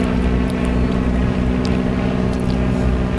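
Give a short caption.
Steady low droning hum with several held tones.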